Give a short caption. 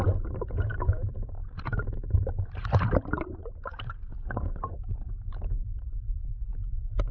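Sea water sloshing and gurgling around the kayak, heard through a camera dipped at and under the surface, over a steady low rumble of water and wind.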